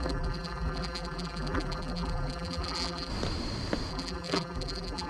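Outdoor riverside ambience: a steady high-pitched insect drone over a low hiss, with a few sharp clicks scattered through it.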